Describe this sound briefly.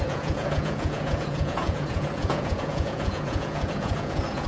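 Electric chaff cutter running and chopping green maize fodder as it is fed in: a fast, even mechanical clatter over a steady motor hum.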